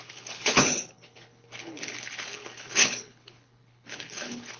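Two sharp metallic clinks with a short ring, about two seconds apart, from a toy percussion set's small brass cymbals and metal parts knocking together in its wooden crate as the box is handled.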